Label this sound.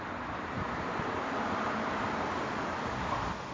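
lorry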